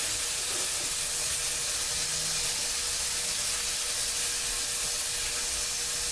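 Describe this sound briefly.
Fresh orange juice sizzling as it is squeezed into a hot cast-iron skillet to deglaze it, with the burner off. The steady hiss slowly fades.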